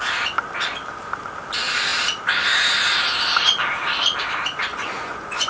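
Baby cockatiels giving hissing begging calls while being fed from a syringe: a string of short calls, with a longer one about one and a half seconds in.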